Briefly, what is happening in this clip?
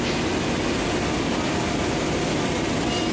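Emmegi Diamant 7700 four-axis CNC machining centre running a job: steady machine noise with coolant spray hissing inside the enclosure and faint whistling tones coming and going.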